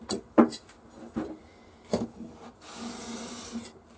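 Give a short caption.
Plane iron clamped in a roller honing guide being rubbed back and forth over abrasive paper on a flat plate to sharpen its bevel.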